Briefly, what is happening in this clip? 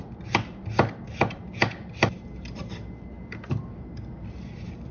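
Kitchen food-prep sounds.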